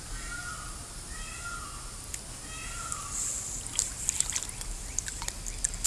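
White tiger cub giving a series of short, high mews about a second apart, then pawing at pool water with small splashes from about three and a half seconds in.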